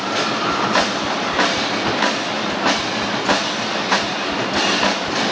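Marching drumline playing a cadence: snare drums, bass drums and cymbals, with loud accented hits a little under twice a second over a steady stream of drum strokes.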